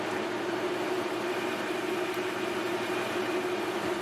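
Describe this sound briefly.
Rockland engine lathe running under power, its chuck spinning, with a steady mechanical hum and a few held tones from the headstock gearing and 7.5 kW motor.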